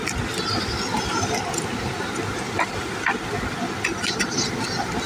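Stiff glossy pages of children's write-and-wipe books being handled and turned by hand. Scattered light taps and clicks come at irregular intervals, a few near the start and a cluster past the middle.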